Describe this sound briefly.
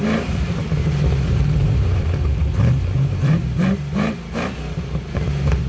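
Newly built Rover 3.9-litre V8 in a 1985 Land Rover Defender 90, heard at its stainless steel exhaust.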